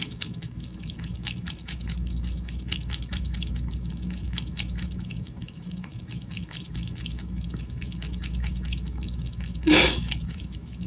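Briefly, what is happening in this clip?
A cat lapping water from a pet water fountain: a faint, quick run of small wet laps.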